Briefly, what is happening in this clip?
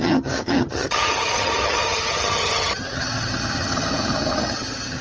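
Woodworking tool sounds.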